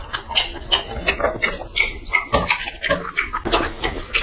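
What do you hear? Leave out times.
People eating rice and curry by hand from stainless-steel plates: a steady patter of small clicks and clinks of fingers and a spoon against the steel, with chewing.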